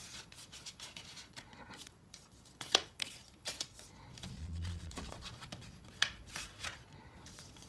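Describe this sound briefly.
Stiff cardstock being handled and folded by hand: irregular rustling, light taps and sharp little clicks as the panels of a paper explosion gift box are pressed, creased and tucked into place.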